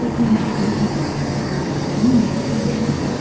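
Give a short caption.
Cincinnati Milacron 1000 CNC machining center running its axis referencing (homing) routine: a steady machine hum.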